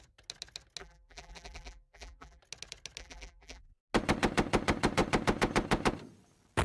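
Bursts of typewriter key clicks, then a loud burst of fully automatic AK-47 fire at about ten shots a second for about two seconds. A loud explosion begins just before the end.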